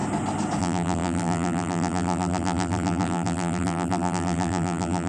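A steady machine hum with a fast, even ticking running through it.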